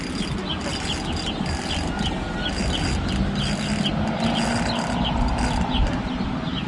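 Insects chirping steadily in a repeating pattern of short high chirps, about two a second, over a low outdoor rumble.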